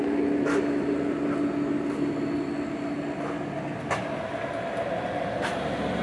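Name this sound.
machine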